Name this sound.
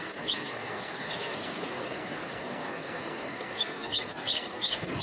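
songbird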